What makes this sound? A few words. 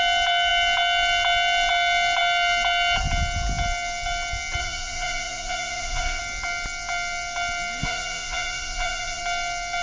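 level crossing alarm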